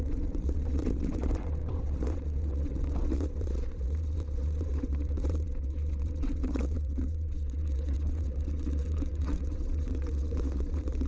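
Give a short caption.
Electric mountain bike riding over a loose gravel track: tyres crunching on the stones and the bike clattering, under a steady low rumble of wind on the camera microphone.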